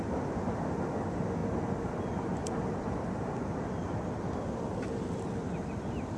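Steady wind rumbling on the camera microphone over open water, with one sharp click about two and a half seconds in.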